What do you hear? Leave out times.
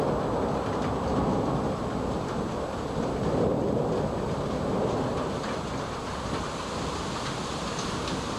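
Rolling thunder over steady rain.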